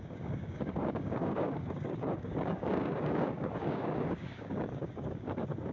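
Heavy wind buffeting on the microphone of a camera travelling along a road, with vehicle and road noise underneath; the loudness surges and dips unevenly throughout.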